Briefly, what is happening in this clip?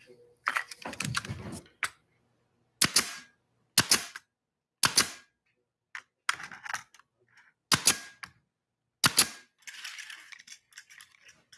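Pneumatic nailer firing pins into a small plywood box.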